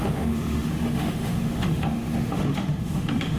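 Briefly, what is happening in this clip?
CAT 320D2 hydraulic excavator's diesel engine running under load while the bucket digs up worn asphalt, with frequent clanks and scrapes of steel on broken asphalt and rubble.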